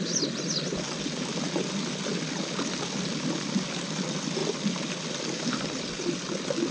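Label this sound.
animal call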